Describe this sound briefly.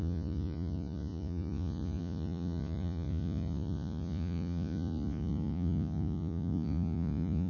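Steady low rumble of cabin noise inside a Boeing 737 Business Jet, with faint hums that come and go above it.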